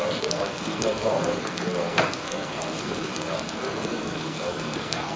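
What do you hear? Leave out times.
Steady rain falling throughout.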